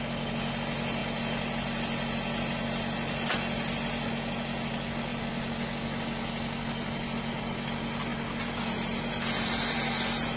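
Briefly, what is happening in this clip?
Carrier vehicle's engine running steadily, driving the hydraulics of a TFC 3500 Versus forestry crane as it loads logs.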